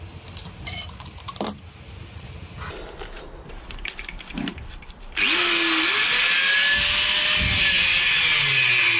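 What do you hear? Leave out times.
Mains angle grinder with an abrasive cut-off disc cutting into the hardened shackle of a Litelok X1 lock, preceded by a few small clicks as the disc is fitted.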